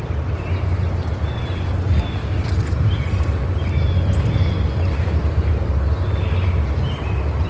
Snug Harbor
park, interior of tower